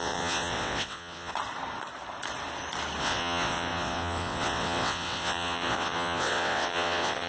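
A child's roller skates rolling and clacking on a wooden floor: a string of sharp, uneven knocks over a steady rolling rumble that grows heavier about halfway through.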